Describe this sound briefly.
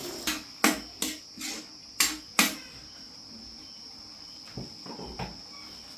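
Kitchenware clattering.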